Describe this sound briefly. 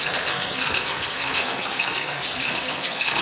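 High-speed paper cup making machine running: a steady, fast mechanical clatter of many small clicks from its rotary cup-forming turret, with a regular ticking beat.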